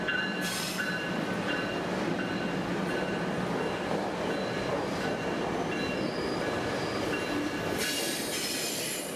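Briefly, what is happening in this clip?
GO Transit bilevel passenger coaches rolling past at close range: a steady loud rumble of steel wheels on rail.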